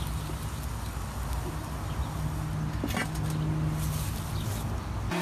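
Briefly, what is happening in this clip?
Outdoor grilling sounds.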